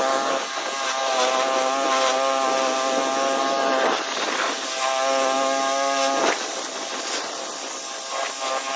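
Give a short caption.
Small gas engine of a walk-behind mower running steadily while cutting grass, its pitch wavering a little.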